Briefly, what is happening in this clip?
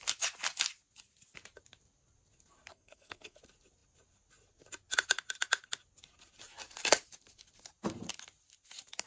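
Glossy slime being mixed and stretched by hand.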